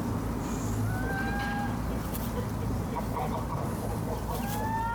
Via 1° Maggio, Bernate VA, Italia - Oche e un gallo presso un ruscello